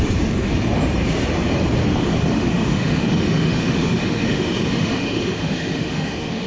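Freight train of sliding-wall covered wagons rolling past close by: a steady rumble of wheels on the rails with a faint steady high tone over it, starting to fade near the end as the tail of the train passes.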